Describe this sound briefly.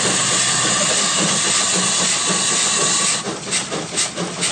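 1901 steam traction engine pulling a sled.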